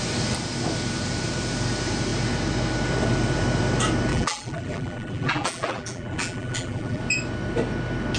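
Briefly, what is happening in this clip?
Inside a train driver's cab: steady electrical hum and a thin high whine, with scattered clicks and knocks.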